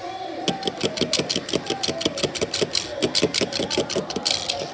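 Die-cast toy car being worked by the fingers on a stone countertop: a rapid, even train of clicks, about six to eight a second.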